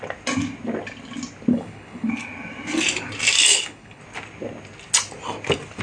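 Gulping swallows of a lemon drink from a glass jar, then a loud breathy sound about three seconds in. A sharp clink of the glass jar being set down follows about four and a half seconds in.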